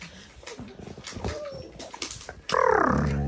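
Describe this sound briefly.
Dalmatian puppies playing.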